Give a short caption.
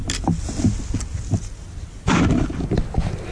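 Footsteps and brush rustling in dry grass and patchy snow: irregular dull thuds.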